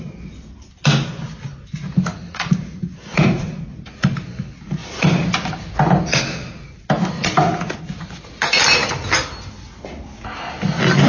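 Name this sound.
farrier tools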